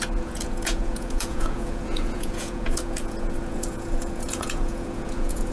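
Irregular small clicks and scratches of a craft knife blade picking at the backing paper of a self-adhesive wooden deck sheet, trying to lift it off, over a faint steady hum.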